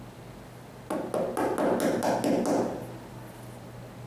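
A quick run of about eight light taps, about five a second, on the rubber outsole of an Air Jordan 13 sneaker as it is held sole-up in the hands.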